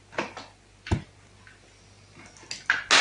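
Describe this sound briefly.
Handling noise from a baby stroller's frame: a scattered series of sharp plastic and metal clicks and knocks with some fabric rustle.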